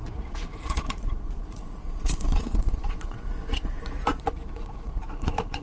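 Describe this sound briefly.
Light handling sounds as a skein of yarn is worked onto a wooden yarn swift.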